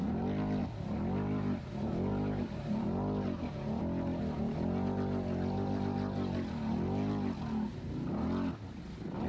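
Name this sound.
ATV engine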